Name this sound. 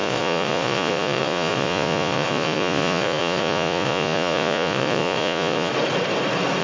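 metal lathe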